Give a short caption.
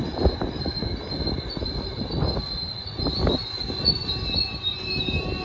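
NJ Transit electric-locomotive-hauled passenger train arriving at a station.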